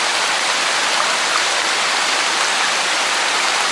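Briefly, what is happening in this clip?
Heavy rain falling steadily: an even, unbroken hiss of drops.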